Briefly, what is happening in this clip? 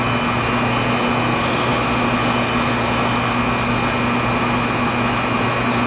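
Wood lathe motor running steadily with a hum, spinning the pen blanks.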